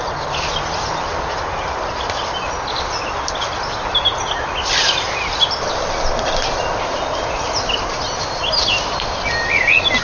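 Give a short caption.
Small birds chirping over a steady background hiss.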